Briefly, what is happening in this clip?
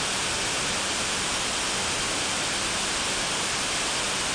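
Steady, loud hiss like static, strongest in the high range, with no other sound standing out.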